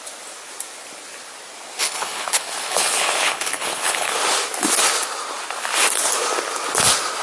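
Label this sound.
footsteps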